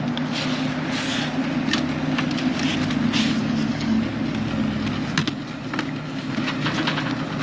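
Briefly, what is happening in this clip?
Clicks, knocks and scrapes of plastic and sheet-metal parts as the tabs of a Mitsubishi mini split outdoor unit's control-board housing are pushed and lifted to take it apart.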